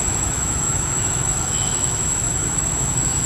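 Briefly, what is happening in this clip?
Insects droning: one steady, high-pitched, unbroken tone over a low rumble.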